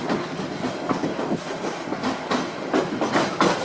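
Narrow-gauge passenger train running along the track, heard from an open car: a steady rumble with irregular clacking and rattling from the wheels and car, several clacks a second, getting busier toward the end.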